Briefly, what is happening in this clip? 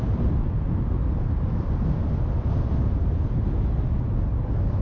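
Steady low rumble of a car driving along a street: road and tyre noise with wind buffeting the microphone.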